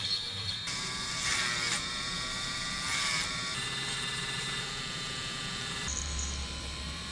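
Small Dremel rotary tool running with a steady high motor whine while a tiny plastic part spinning in its collet is shaped by hand. The whine brightens briefly twice as the part is worked, and its tone shifts a few times.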